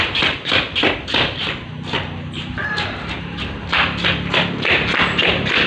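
Footsteps on concrete: a quick, regular series of steps that gets faster and louder about three and a half seconds in.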